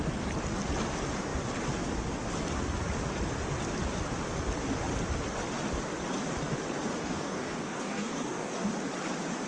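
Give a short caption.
Steady rush of water pouring over a concrete lake spillway into the pool below.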